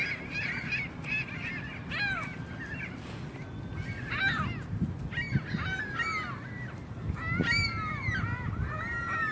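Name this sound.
goose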